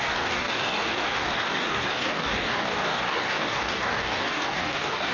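Audience applauding steadily, a dense mass of clapping.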